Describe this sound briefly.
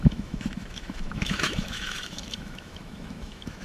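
Water splashing and sloshing as a rainbow trout is released from a wooden landing net into a shallow river, with wind rumbling on the microphone.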